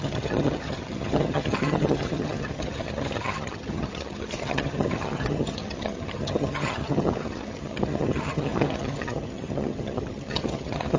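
Wind rushing over a bicycle-mounted action camera's microphone as the bike rolls along, with irregular low thumps and short rattling knocks throughout.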